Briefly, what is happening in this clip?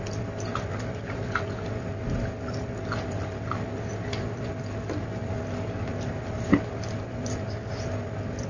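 A person chewing chicken and rice eaten by hand, with scattered small mouth clicks over a steady low hum.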